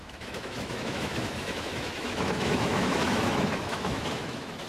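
Hydraulic excavator's demolition shear tearing into an aircraft's aluminium airframe: a continuous grinding, screeching crunch of metal, loudest a little past the middle.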